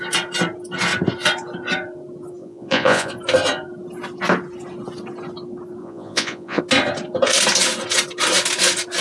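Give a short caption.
Spatula scraping and knocking in a parchment-lined air fryer basket, working cooked salmon loose.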